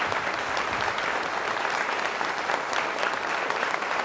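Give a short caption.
Large audience applauding: many hands clapping together in a dense, steady patter.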